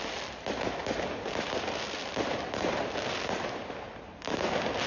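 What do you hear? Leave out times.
A fireworks display going off: a rapid run of sharp bangs and crackles from bursting shells.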